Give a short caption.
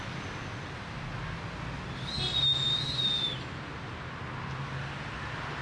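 City street traffic.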